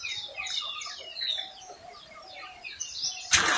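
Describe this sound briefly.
Small birds chirping constantly, broken by about five short loud bursts from two domestic turkey toms strutting in full display.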